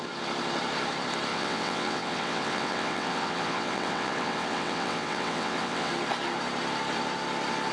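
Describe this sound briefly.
Bucket truck engine idling steadily.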